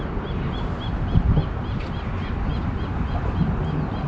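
A bird calling a quick series of short, arched notes, about four a second, fading after the first few seconds, over a low steady rumble of wind and water.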